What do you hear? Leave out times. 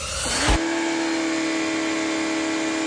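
Maxipro MX-301 electric pressure washer running.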